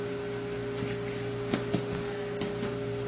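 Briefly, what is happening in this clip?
A steady machine hum.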